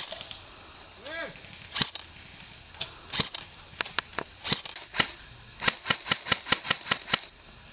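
Airsoft rifles firing in the woods: scattered single shots, then about six seconds in, a quick burst of about nine shots in just over a second.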